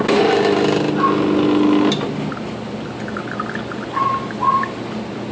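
Stepper motor driving the robot coffee maker's arm as it lifts the gold mesh filter basket up to dump the grounds: a sharp click about a third of half a second in, then a steady whine of the motor for nearly two seconds that ends in another click. A few short, faint squeaks follow.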